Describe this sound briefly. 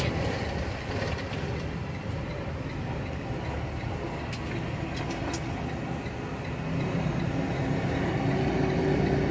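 Semi truck's diesel engine heard from inside the cab as it drives slowly.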